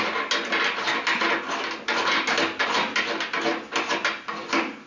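Metal wing nut being spun off a threaded stud by hand, with the corrugated metal storm shutter panel scraping and clattering against its track in quick irregular strokes. There is a louder knock near the end.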